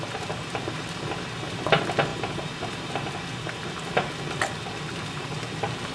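Water at a rolling boil in a saucepan double boiler, bubbling steadily, with a few light clinks of a metal measuring spoon against a glass measuring cup, the loudest about two seconds in and near the end.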